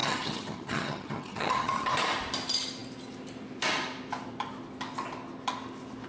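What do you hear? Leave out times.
A metal spoon clinking and scraping against cereal bowls in irregular knocks, as a bowl of chocolate cereal mixture is stirred and scraped out.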